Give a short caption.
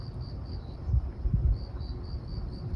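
A cricket chirping faintly and steadily, in short trains of rapid high-pitched pulses.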